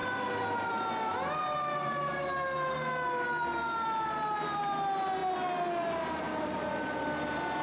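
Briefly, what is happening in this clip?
Federal Q mechanical siren on fire apparatus, wound up in quick rises several times and left to coast down in long falling wails, over a low diesel engine rumble and the hiss of tyres on a wet road.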